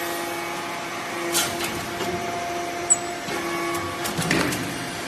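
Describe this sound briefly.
Vertical hydraulic briquetting press running: a steady hum from its hydraulic power unit, broken by a few sharp knocks and clanks as the press cycles.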